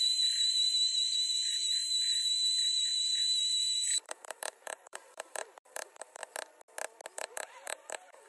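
Steady high-pitched whine of a small power tool running, cutting off abruptly about four seconds in. It is followed by a run of quick, irregular light clicks and taps.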